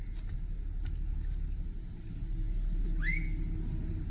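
Motorboat engine running with a steady low rumble as the launch passes close alongside the gondola. A short high note rises and then holds about three seconds in.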